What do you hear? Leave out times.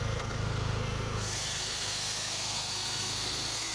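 The steady drone of a petrol generator.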